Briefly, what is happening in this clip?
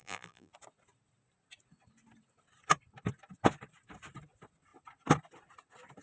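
Door trim panel of a 1991 Kia Pride being pried off the door, with its retaining clips popping loose: a run of sharp plastic snaps.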